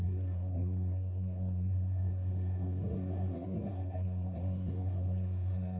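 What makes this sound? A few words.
airplane engine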